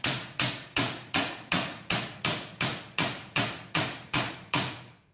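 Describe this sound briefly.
Hammer tapping a brass punch against the piston of a brake wheel cylinder clamped in a steel vise, driving the stuck pistons out of the bore. Four taps, a short pause.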